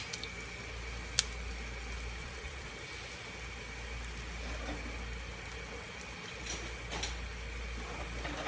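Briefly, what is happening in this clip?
Roti tikkis shallow-frying in oil in a nonstick pan, a steady soft sizzle.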